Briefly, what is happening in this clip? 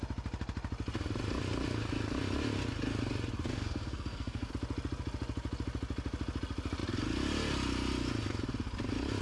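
Yamaha Raptor 700R quad's single-cylinder four-stroke engine running while ridden, the throttle opening and easing in turn.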